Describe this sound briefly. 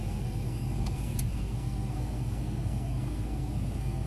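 Steady road and engine rumble of a moving car, heard from inside the cabin.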